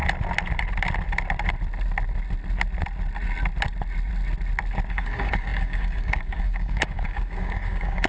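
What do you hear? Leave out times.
Mountain bike ridden fast along a dirt forest singletrack: steady wind rumble on the microphone with constant rattling and knocking from the bike jolting over the trail.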